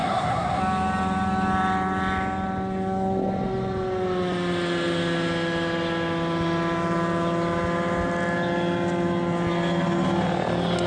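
A small propeller engine droning at a steady pitch, dipping slightly about three and a half to four and a half seconds in, in the manner of a model aircraft flying. A brief rustle of noise comes near the end.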